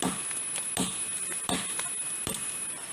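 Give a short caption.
Jungle insects trilling steadily.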